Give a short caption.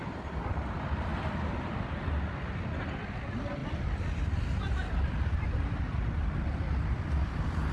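Night street ambience.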